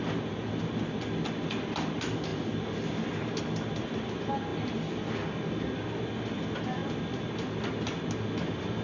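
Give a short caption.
Steady low mechanical hum and rumble of bakery oven machinery, with irregular sharp taps as the baker presses and dimples barbari dough with his fingertips on a wooden peel.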